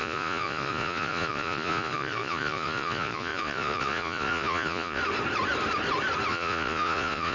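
Stand mixer motor running with a whine that wavers up and down in pitch as the flat beater works shortcrust dough in a stainless steel bowl. It cuts off suddenly near the end.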